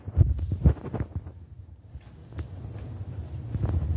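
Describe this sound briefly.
Irregular low thumps and rubbing from a handheld phone being moved about while it records, its microphone picking up the handling.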